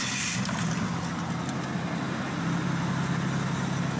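2007 Dodge Nitro SLT's V6 starting: a short crank right at the start that catches within about half a second, then a steady idle.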